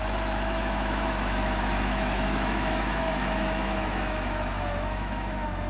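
Massey Ferguson 385 tractor's diesel engine running steadily under load while pulling a cultivator, with a thin whine riding over the engine note.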